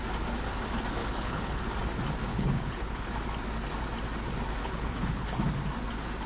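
Heavy rain falling on a moving car, heard from inside, as a steady even hiss over a constant low rumble.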